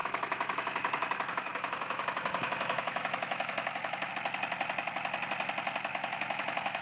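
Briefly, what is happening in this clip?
BODE 10 HP single-cylinder air-cooled diesel engine running steadily, with a rapid, even clatter.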